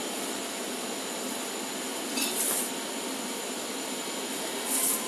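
Steady even hiss, then a steel ladle clinks once against the steel pot of kheer just before the end.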